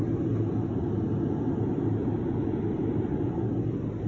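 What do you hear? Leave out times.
Steady in-flight cabin noise of a Boeing 787.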